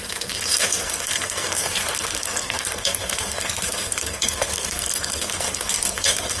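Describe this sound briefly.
Egg-coated kimbap slices frying in oil in a nonstick pan.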